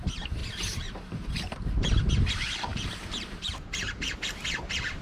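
Fishing reel clicking rapidly and irregularly as line is fought against a hooked, hard-pulling coalfish, the clicks coming thicker near the end. Low wind rumble on the microphone underneath.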